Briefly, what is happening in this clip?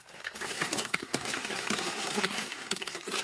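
Large ice chunks sliding off a metal plate and tumbling into a big metal pot of chocolate milkshake.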